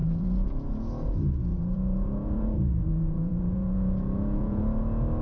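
BMW M4 Competition's 3.0-litre twin-turbo inline-six accelerating through its 8-speed automatic, heard from inside the cabin: the revs climb, drop quickly at a gear change about a second in and again about two and a half seconds in, then climb steadily.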